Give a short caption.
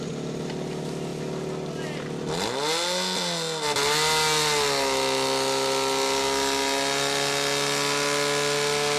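Portable fire pump engine idling steadily.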